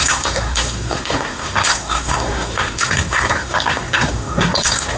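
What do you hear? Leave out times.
Close-miked eating of a large steamed dumpling: biting and chewing with many short, wet mouth clicks and smacks, and now and then chopsticks tapping the dishes.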